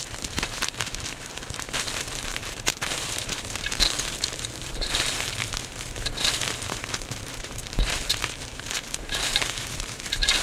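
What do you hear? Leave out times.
Blocks of gym chalk crushed and crumbled between the fingers: a dense, unbroken run of dry crunches and crackles as the chunks break down into powder.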